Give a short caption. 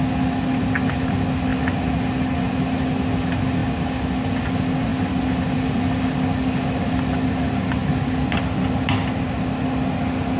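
A steady low hum, like a fan or kitchen appliance running, with a few short sharp clicks and taps as spice shakers are opened, used and set down on the counter.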